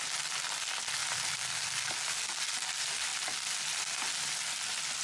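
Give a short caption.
Sliced onions and curry leaves frying in hot oil in a nonstick kadai: a faint, steady sizzle as they are stirred with a silicone spatula, with a few light taps of the spatula against the pan.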